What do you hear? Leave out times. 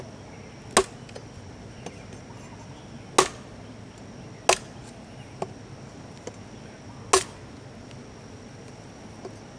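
Machete chopping through bamboo.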